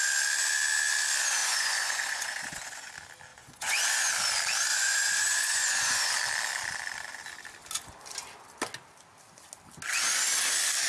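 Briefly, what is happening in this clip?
Handheld reciprocating saw (Sawzall) cutting through steel fence cable.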